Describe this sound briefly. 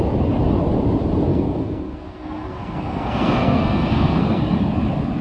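Motorcycle on the move: engine running under heavy wind noise on the microphone.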